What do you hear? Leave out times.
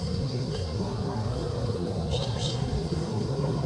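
Qatar Airways Boeing 787 jet engines as a low, steady rumble from the airliner climbing away overhead, slowly getting quieter.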